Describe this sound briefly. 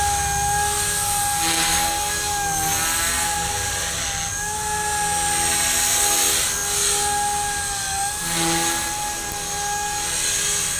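Blade 180 CFX electric RC helicopter with Lynx main and tail blades in flight: its motor and rotors give a steady high whine that dips slightly in pitch now and then as it is flown around.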